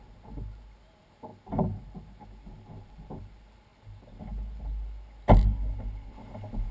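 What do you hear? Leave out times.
Irregular knocks, bumps and rustling from a moored WaveRunner personal watercraft as a person climbs aboard and shifts about on its deck and seat.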